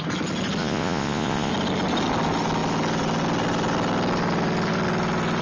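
Riding lawn mower engine cold-started: it turns over briefly and catches within a second, then runs steadily.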